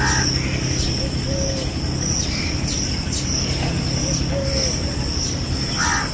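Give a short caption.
Crows cawing.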